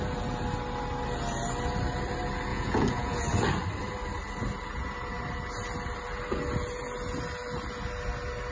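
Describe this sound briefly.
Iveco Stralis side-loader garbage truck running at the kerb, its engine and lift machinery going with a steady whine while the arm tips a wheelie bin into the hopper.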